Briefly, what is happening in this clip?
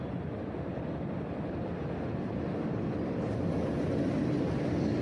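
An electric-hauled passenger train with an 'Eso' locomotive drawing in past the platform.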